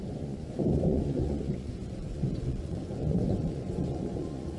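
Thunder rumbling: a deep roll that swells sharply about half a second in and keeps rumbling unevenly.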